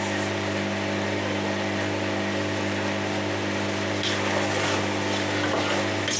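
Induction hob humming steadily under a stew pot. In the second half, a few light knocks of a wooden spoon stirring in the stainless-steel pot.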